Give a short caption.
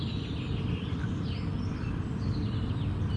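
Small birds chirping over a steady low outdoor background noise.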